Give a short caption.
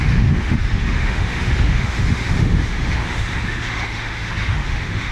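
Off-road 4x4 engine running at low revs, with wind rumbling on the microphone.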